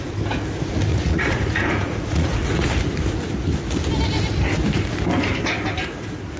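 Australian White x Dorper ewe lambs bleating several times, short separate calls from the flock.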